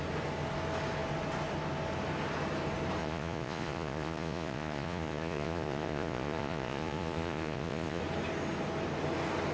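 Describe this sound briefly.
Steady machinery noise on an airport apron beside a parked airliner.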